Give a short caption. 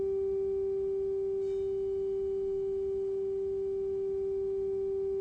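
A single steady pure tone held as a drone in an electro-acoustic improvisation.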